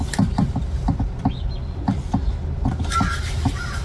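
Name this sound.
plastic handling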